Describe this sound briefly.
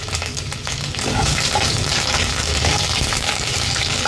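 Fresh curry leaves and chopped green chillies spluttering and crackling in hot oil in a kadhai, tempering for the chivda.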